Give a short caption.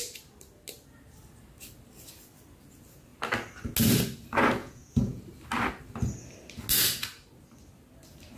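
Scissors snipping through a thin plastic cup, giving sharp snaps and cracks at irregular moments, about a dozen loud ones among smaller clicks and rustles of the plastic being handled.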